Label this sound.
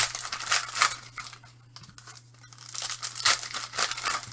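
card pack wrapper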